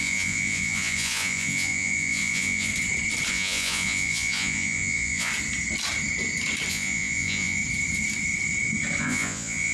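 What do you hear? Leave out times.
Steady insect chorus.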